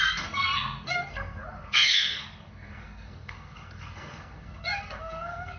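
Indian ringneck parakeets calling in their cage: a burst of short, rising chirping calls at the start, one loud harsh screech about one and a half seconds in, and another short run of calls near the end.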